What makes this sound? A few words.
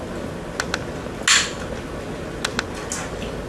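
stirring utensil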